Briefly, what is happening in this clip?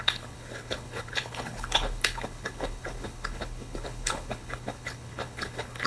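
Close-miked chewing and biting of stir-fried chicken gizzards and onion, with many short, crunchy clicks throughout. A steady low hum runs underneath.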